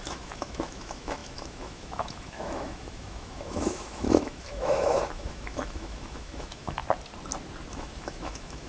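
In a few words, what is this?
chewing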